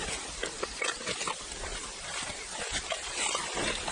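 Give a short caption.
Gear being packed into a backpack: faint fabric rustling with scattered, irregular light clicks and knocks as items are handled and pushed in.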